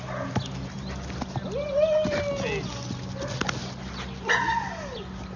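Rottweiler whining eagerly while held before being sent over a jump: one long drawn-out whine about one and a half seconds in, and a shorter whine falling in pitch near the end.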